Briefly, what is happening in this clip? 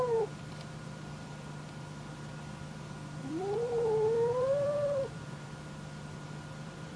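Cat caterwauling.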